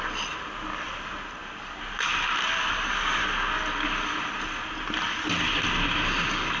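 Ice hockey play: skates scraping on the ice, with two sharp knocks of stick and puck, one about a third of the way in and a louder one near the end.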